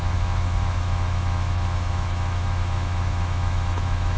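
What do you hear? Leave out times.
Steady low electrical hum with a thin buzz of overtones above it, unchanging throughout.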